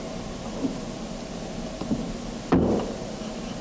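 A single sharp knock on the desk about two-thirds of the way in, dying away quickly, against a faint steady hiss.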